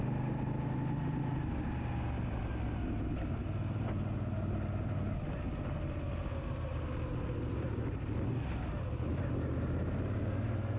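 Moto Guzzi V7 III Racer's air-cooled transverse V-twin running under way. The engine note drops about one and a half seconds in and rises again near the end as the revs change.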